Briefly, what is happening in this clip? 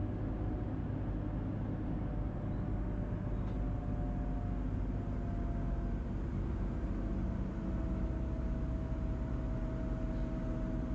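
Large mobile crane's diesel engine running steadily.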